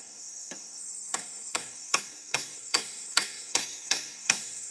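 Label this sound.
chopping wood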